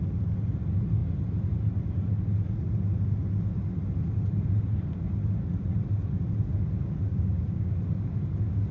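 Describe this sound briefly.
Cabin noise aboard an Embraer 190 taxiing on the ground: a steady low rumble from its GE CF34 turbofans at low thrust and the airframe rolling over the pavement, with no spool-up for takeoff.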